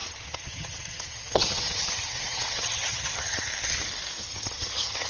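Lamb shank pieces sizzling in a hot cast-iron pan as their fat renders out, the sizzle getting louder about a second in when another piece goes into the pan.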